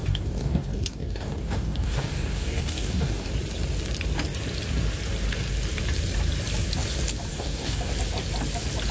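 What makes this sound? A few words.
rain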